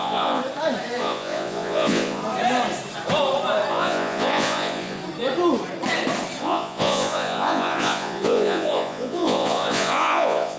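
Boxing gloves striking Thai pads during Muay Thai pad work: repeated sharp smacks at irregular intervals, over a background of men's voices.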